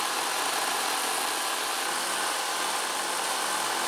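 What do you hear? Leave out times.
Harbor Freight Portland electric chainsaw cutting through a pecan limb, its motor running with a steady whine.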